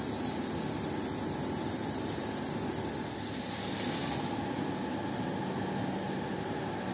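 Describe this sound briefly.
Steady mechanical drone of a motor-driven water pump together with the hiss of a high-pressure water jet from a hose spraying onto a wet rug and tiled floor.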